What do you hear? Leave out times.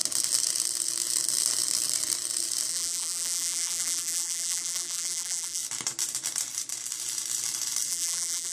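Electric arc welding on steel.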